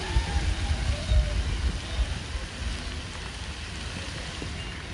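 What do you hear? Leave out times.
Chicken pieces in oil and spice paste frying in a wok over a fire, a steady low sizzle: the curry at its slow-frying (kosha) stage.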